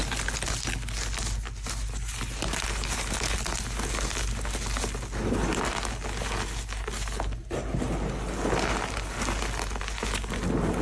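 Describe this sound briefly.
Soft pasted gym chalk being crushed and crumbled by gloved hands.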